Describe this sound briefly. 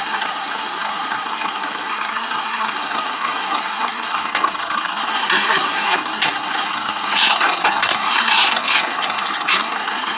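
Ursus tractor's diesel engine running steadily while its front loader lifts a bucket of lime over a spreader.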